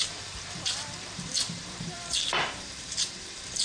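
Squid sizzling as it sautés in a frying pan, a steady hiss. About six sharp clicks of a chef's knife on a plastic cutting board, dicing tomato, are heard over it.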